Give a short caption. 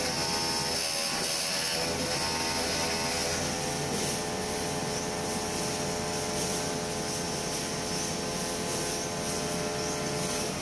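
Dump truck's electric cab-tilt pump running steadily as it raises the cab, a mechanical whine with several steady tones.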